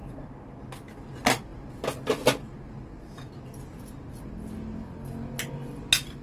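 Metal spoon clinking against a porcelain bowl while stirring raw chicken pieces with salt: a quick run of four sharp clinks about one and a half seconds in, then one more near the end.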